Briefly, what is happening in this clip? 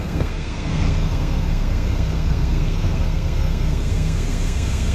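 Grain truck with a 454 big-block V8 running as its dump box raises and shelled corn pours out into the elevator pit: a loud, steady rushing noise over the engine's low hum.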